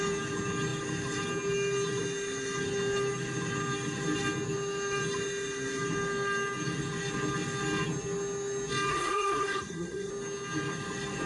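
CNC router spindle running with a steady high whine while its end mill cuts a wooden blank turning on the rotary axis, with rough cutting noise underneath. The cut gets louder for about a second, around eight and a half seconds in.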